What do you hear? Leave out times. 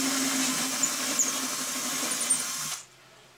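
Cordless drill with a small 11/64-inch bit boring a bridge pin hole through an acoustic guitar's top.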